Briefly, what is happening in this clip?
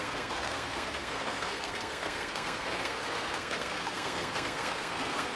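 Steady thunderstorm rain falling, an even, dense hiss of drops with a few sharper taps.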